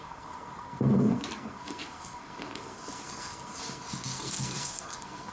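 A man eating a crunchy lentil chip: quiet crunching with a short low 'mm' about half a second in, then his hands brushing together, a dry rubbing hiss, near the end.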